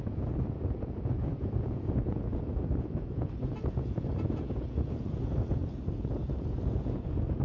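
Steady low rumble of a moving vehicle's engine and road noise heard from inside, with wind buffeting the microphone through the open side window.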